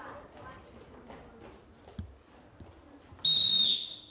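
A short, sharp whistle blast near the end: one steady high note, the loudest sound here, over faint voices and a single knock a couple of seconds in.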